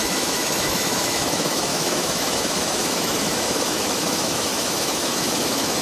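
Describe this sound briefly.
Navy MH-60S Sea Hawk helicopter running nearby: a steady rushing noise with a thin steady whine, changing abruptly at edits.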